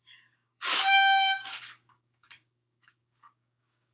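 A paper party blower (noisemaker) is blown once about half a second in, giving a single steady, reedy honk about a second long. A few faint clicks follow.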